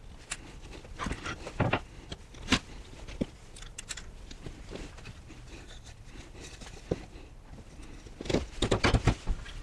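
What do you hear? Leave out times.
Electric drill running in about eight short bursts, its motor whine wavering as the bit works into the wood, drilling holes for joining the wooden panels with dowels.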